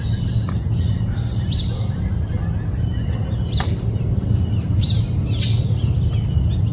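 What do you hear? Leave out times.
Birds chirping over and over, short high calls that fall in pitch, over a steady low hum. A few sharp clicks come from plastic air-pump nozzle attachments being handled.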